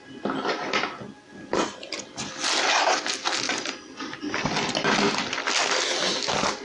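Handling noise: scattered clicks, taps and brief rustles as metal lock picks and tension tools are set down on a work mat.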